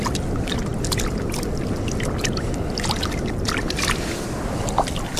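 Water rushing steadily at a warm-water outflow, with scattered small splashes and clicks close by.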